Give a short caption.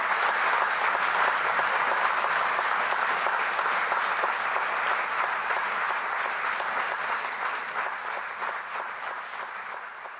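Church congregation applauding steadily.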